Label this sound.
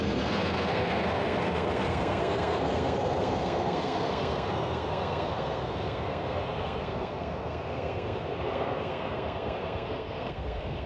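aircraft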